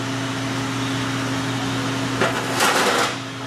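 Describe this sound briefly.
Metal clanks and clinks from saw-arbor parts being handled and fitted by hand.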